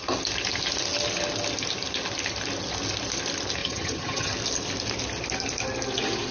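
Marinated boiled eggs frying in shallow oil in a small saucepan: a steady sizzle full of small crackles and pops.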